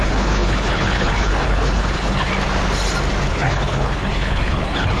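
Steady wind rumble on the microphone over small waves washing against the rocks of a jetty.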